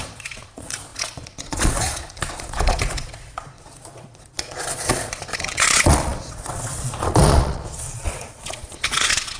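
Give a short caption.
Box cutter slicing through packing tape on a large cardboard box, with cardboard scraping and rustling and a few sharp knocks against the box.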